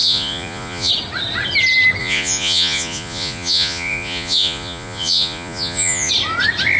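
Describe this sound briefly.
Small garden songbirds calling.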